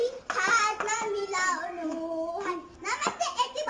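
Young girls' voices singing and calling out together in high pitch, with one long held note in the middle.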